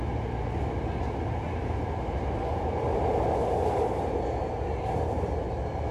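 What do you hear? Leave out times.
Hankyu 1300 series electric train running steadily: a continuous rumble of wheels on rail, with the faint steady whine of its Toyo IGBT traction inverter and motors.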